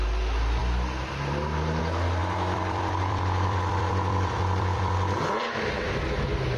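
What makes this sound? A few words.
car engine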